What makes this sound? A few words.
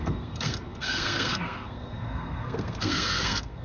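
impact driver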